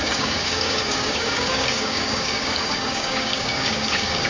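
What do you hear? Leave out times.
Meat sauce of minced pork, vegetables, tomato and demi-glace sizzling and bubbling in a frying pan.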